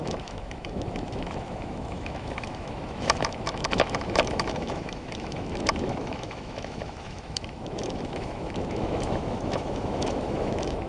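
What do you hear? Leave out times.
Wind buffeting a helmet-mounted camera's microphone as a mountain bike rolls fast down a dry dirt trail.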